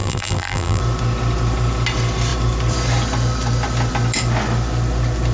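Spatula scraping and tapping in a nonstick frying pan while spreading a lump of lard, with a few short scrapes near the start and a sharp click a little over four seconds in, over a steady low hum.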